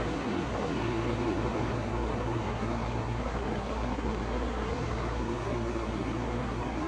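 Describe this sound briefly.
Amtrak ACS-64 electric locomotive standing at the platform, its cooling blowers and fans running steadily with a low hum under rushing air.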